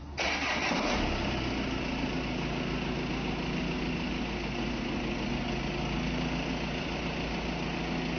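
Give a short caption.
A 2016 Audi A6's engine being remote-started.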